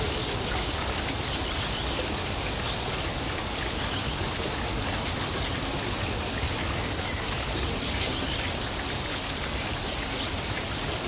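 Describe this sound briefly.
Steady background hiss with a continuous high-pitched whine that breaks off briefly a few times.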